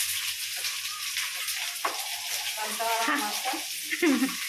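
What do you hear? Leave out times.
Sliced onions frying in hot oil in a kadhai on a gas stove, a steady sizzle throughout.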